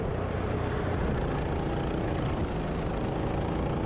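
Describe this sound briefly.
Go-kart engine running under load, its pitch rising and falling again and again as the kart speeds up and slows down, over a steady low rumble.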